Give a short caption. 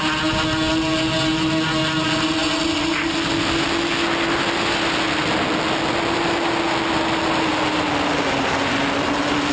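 TBS Discovery quadcopter's electric motors and propellers whining in flight, picked up on board as a steady pitched hum.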